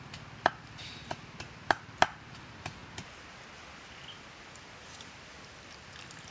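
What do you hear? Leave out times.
Wooden pestle striking in a wooden mortar while pounding chili and garlic.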